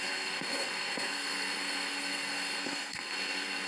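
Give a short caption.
Steady electrical hum with faint hiss, a few faint clicks.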